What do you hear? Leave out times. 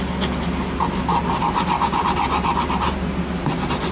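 Colored pencil shading on sketchbook paper.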